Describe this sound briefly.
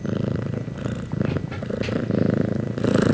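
Domestic cat purring, a rough low rumble that swells and fades with each breath.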